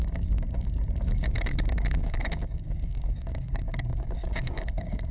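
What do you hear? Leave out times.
Heavy wind buffeting on the microphone mixed with the rumble of wheels rolling over road and paving while cycling with a child trailer in tow.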